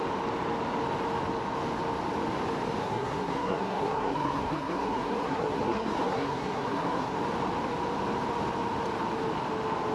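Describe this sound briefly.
Kaabo Wolf King GT electric scooter's hub motors whining steadily at cruising speed, with wind and road noise.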